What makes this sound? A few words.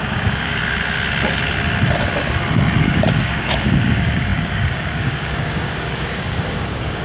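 tow tractor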